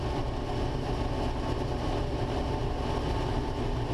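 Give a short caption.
Combine harvester running steadily while harvesting standing corn: a constant low machine rumble with a steady whine on top.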